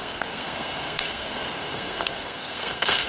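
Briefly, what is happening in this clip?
A cat batting a plastic ruler around on a rug and tile floor.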